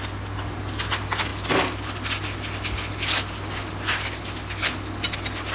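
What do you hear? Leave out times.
Metal parts and tools of a reloading press being handled and set down on a stainless steel workbench: irregular clicks and clanks, with packing paper rustling, over a steady low hum.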